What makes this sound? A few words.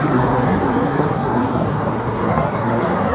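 traffic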